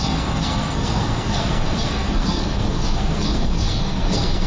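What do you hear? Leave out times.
Residential street ambience.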